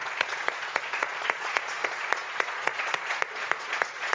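A church congregation clapping their hands together on request. One person's claps close to the microphone stand out as a quick, steady beat over the haze of everyone else's clapping.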